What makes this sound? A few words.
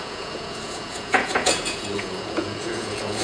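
carving tool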